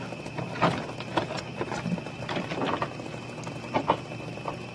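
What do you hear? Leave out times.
Cricket trilling steadily at a high pitch.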